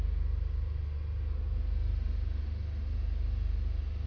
kautenbach, station, train passing by
At the terminal station. A train passing by. The harsh sounds of the railroad track and the trains wheels.
Kautenbach, Bahnhof, Zug fährt vorbei
Am Bahnhof. Ein Zug fährt vorbei. Das harte Geräusch der Schienen und die Signalpfeife des Zuges.
Kautenbach, gare, train traversant
À la gare. Un train passe. Le dur bruit des rails et le klaxon du train.
Project - Klangraum Our - topographic field recordings, sound objects and social ambiences
Kautenbach, Luxembourg